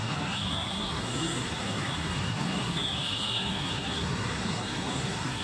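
Steady traffic noise from a dense, slow-moving jam of cars, auto-rickshaws and motorcycles, with car horns sounding now and then.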